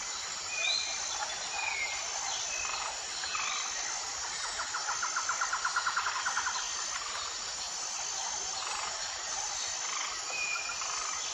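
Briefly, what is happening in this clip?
Outdoor nature ambience: insects chirping steadily.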